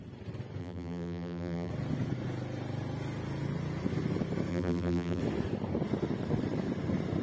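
Motorcycle engine running while riding, with wind rushing over the microphone that grows louder toward the end as the bike picks up speed.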